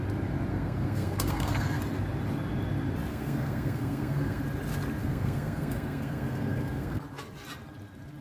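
A large pot of chicken curry with water boiling on a stove, a steady bubbling rush with a few light clicks of a metal spoon against the pot. About seven seconds in, the sound drops suddenly to a quieter simmer.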